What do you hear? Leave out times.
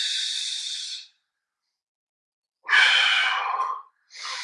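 A man breathing out loudly through the mouth in about four long, hissing breaths, with dead silence between them: controlled Pilates breathing paced with a slow arm-and-leg reach in the box position.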